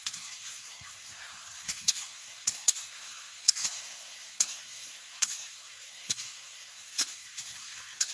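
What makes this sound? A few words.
hoe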